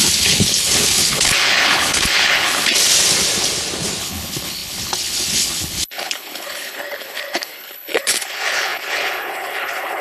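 Gunshots on a wild boar hunt: two sharp shots about three quarters of a second apart about a second in, then a third shot near the end, over a steady rushing background noise that drops away suddenly midway.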